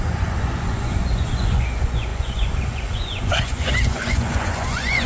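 A dog whimpering in short, high, rising and falling whines, with one sharp short sound about three seconds in, over a steady low rumble.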